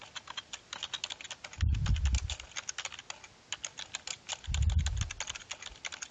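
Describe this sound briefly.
Typing on a computer keyboard: rapid, uneven keystroke clicks.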